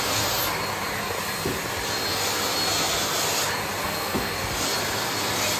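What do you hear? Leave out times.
Bosch BGS21X320 bagless canister vacuum cleaner running steadily, its hose nozzle drawn over the surface of a rubber fitness ball: an even rushing hiss of suction with a faint high whine.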